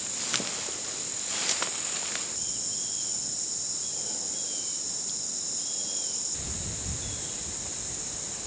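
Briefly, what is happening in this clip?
Steady high-pitched chorus of late-summer insects such as crickets and katydids.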